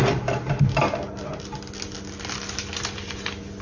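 Two knocks, the first the loudest, then light crinkling and rustling of a plastic zip-top bag of filling being handled. After about a second and a half this gives way to a quiet kitchen with a low steady hum.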